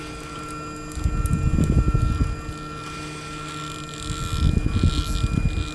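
Desktop filament winder's stepper motors running steadily as the mandrel turns, a constant hum of several fixed tones, with low rumbling handling noise twice as heat shrink tape is fed onto the turning mandrel.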